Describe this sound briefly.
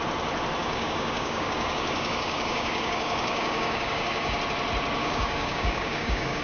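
The fire truck's Cummins L9 diesel engine idling steadily, an even mechanical clatter.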